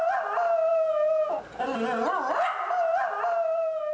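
A dog howling in imitation of a rooster's crow: two long howls, each wavering at the start and then held on a steady pitch. The first ends about one and a half seconds in and the second follows straight after.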